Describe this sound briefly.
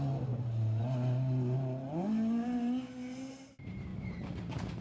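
Rally cars driven flat out on a gravel stage: engines rev up and down through gear changes as the cars pass, with tyres scrabbling on loose gravel.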